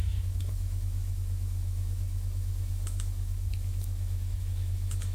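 A steady low hum on the recording, with a few faint computer mouse clicks about two and a half to four and a half seconds in.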